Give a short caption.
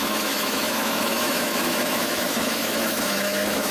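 Electric mixer-grinder blending chopped cucumber into a drink in a steel jar.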